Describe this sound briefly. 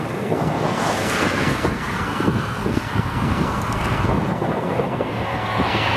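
Claas Jaguar 970 forage harvester running under load, chopping whole-crop cereal and blowing it through its spout into a trailer: a steady machine drone.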